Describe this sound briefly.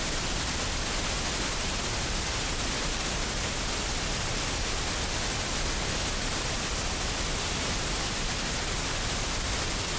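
Steady white noise: an even, unchanging hiss that is brightest in the high end.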